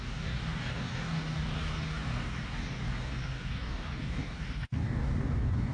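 Steady low rumble of a car's engine and road noise heard from inside the cabin. It cuts out for an instant about four and a half seconds in, then carries on at the same level.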